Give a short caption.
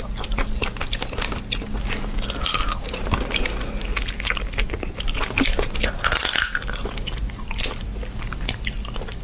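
Shells of cooked shellfish cracked and peeled apart by hand close to the microphone: irregular sharp crunches and clicks throughout, mixed with chewing.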